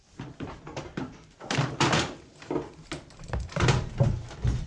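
A series of thumps and knocks, goat hooves scrambling on a wooden goat stand, with louder scuffles about two and four seconds in.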